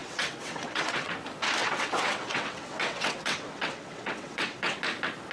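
Chalk tapping and scraping on a blackboard as words are written: a quick run of sharp taps and short strokes, with one longer scrape a little over a second in.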